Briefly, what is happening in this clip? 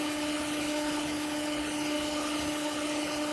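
Hydraulic baler's electric pump unit running with a steady hum and whine.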